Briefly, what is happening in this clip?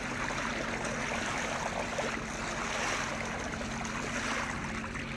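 Sea water trickling and splashing around a bare foot trailed over the side of a moving boat, with a steady low hum underneath.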